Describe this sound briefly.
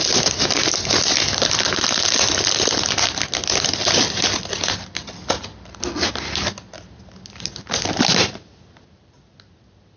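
Plastic snack packaging.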